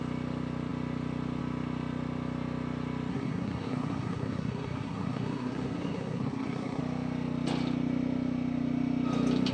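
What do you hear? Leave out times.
A small engine running steadily at an even speed.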